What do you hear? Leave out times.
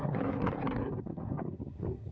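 Wind buffeting the microphone: a loud, gusting low rumble that rises and falls throughout.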